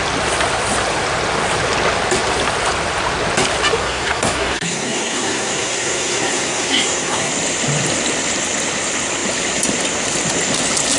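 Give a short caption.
Shallow river running over stones, a steady rushing and gurgling of water.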